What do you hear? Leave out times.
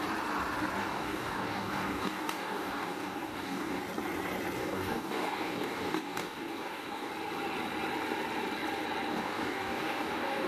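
Small engine of a motorized rail trolley running steadily as the cart rolls along the tracks, with a few sharp knocks.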